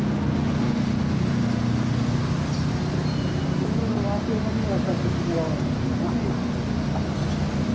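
Outdoor ambience: a steady low hum with faint distant voices around the middle.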